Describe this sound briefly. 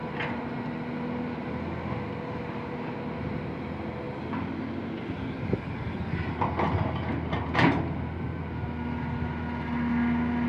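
Tracked hydraulic excavator's diesel engine running steadily under load, with a whine that comes and goes as it digs soil and swings to load a dump truck. A few sharp metal clanks and knocks from the bucket and the work.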